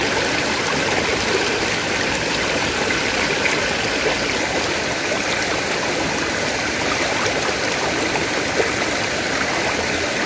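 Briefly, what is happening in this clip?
Shallow mountain stream flowing and rippling over stones and pebbles: a steady rush of water.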